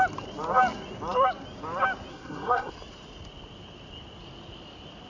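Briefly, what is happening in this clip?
Canada geese honking.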